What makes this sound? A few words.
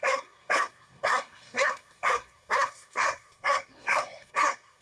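dog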